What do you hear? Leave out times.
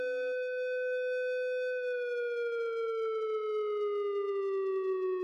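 Wail tone of the Alarm Red siren used on US military bases, the signal that a sustained, complex or coordinated attack has been detected. One loud steady tone held at a high pitch.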